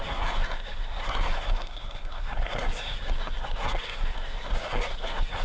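Outboard motor running steadily at trolling speed, with water rushing and slapping along the hull.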